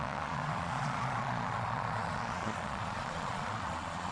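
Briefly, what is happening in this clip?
Petrol engine of a giant RC Piper J-3 Cub model aircraft.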